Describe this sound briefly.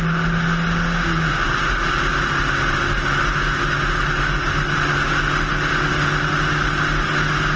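Spec Racer Ford's four-cylinder engine running hard in a race, over loud wind and road noise.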